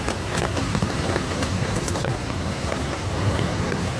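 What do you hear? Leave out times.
Rain pattering on a silnylon poncho tarp overhead: a steady hiss broken by many irregular sharp drop taps.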